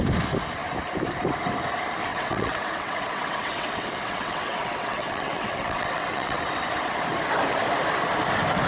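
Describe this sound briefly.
Tractor diesel engine pulling a loaded dump trailer.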